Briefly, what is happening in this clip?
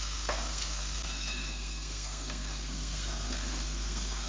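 Servo-driven high-speed thread tapping machine running: a steady motor hum under a constant hiss.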